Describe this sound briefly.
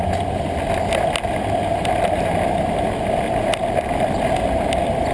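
Steady wind and road noise of a bicycle riding through city traffic, picked up by a camera mounted on the bike, with small rattles and clicks from the bike and low engine rumble from passing traffic coming and going.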